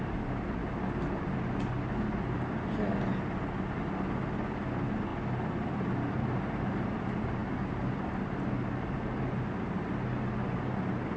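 Steady background noise with a low hum, and a few faint clicks.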